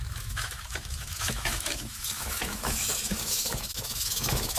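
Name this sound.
rattlesnake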